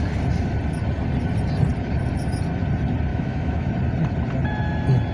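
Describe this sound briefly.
Steady low rumble of a car's engine and tyres heard from inside the cabin while it drives along a paved road.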